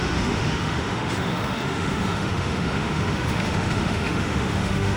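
Car engine idling steadily, a low even hum.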